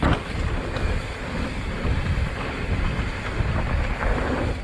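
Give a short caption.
Mountain bike ridden down a dirt drop-and-jump line: wind rushing over the GoPro's microphone and tyres rumbling on dirt.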